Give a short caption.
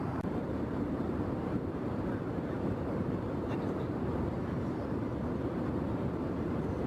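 Steady cabin noise of an Airbus A320 in cruise: the even rush of airflow and engines heard from inside the passenger cabin, mostly deep in pitch and unchanging.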